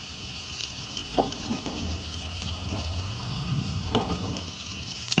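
Coconut oil sizzling and crackling under masala-coated Indian mackerel (bangude) shallow-frying in a pan: a steady hiss with scattered pops. Near the end it suddenly gets louder.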